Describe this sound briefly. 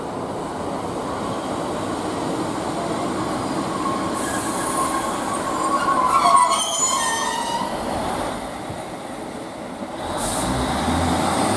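Class 156 Super Sprinter diesel multiple unit coming into a station.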